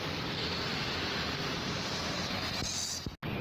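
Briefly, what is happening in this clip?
Steady rumble of road traffic on a bridge deck, mixed with wind buffeting the microphone.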